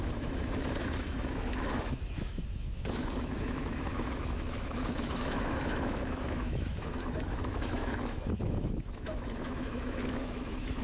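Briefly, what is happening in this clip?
Wind rushing over the camera's microphone and mountain-bike tyres rolling on a packed dirt trail.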